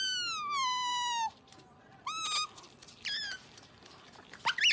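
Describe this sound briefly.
Otter pup calling with repeated high-pitched squeaking chirps. Most of them fall in pitch, and a few are longer with a wavering tone.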